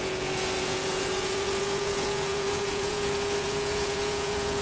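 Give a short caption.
Stock car V8 at full throttle, heard from inside the cabin: a loud, steady engine note under wind and road noise.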